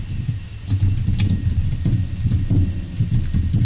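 Typing on a computer keyboard: a quick, irregular run of keystrokes as a command is entered.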